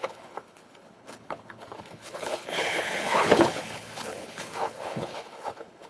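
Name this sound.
cordless drill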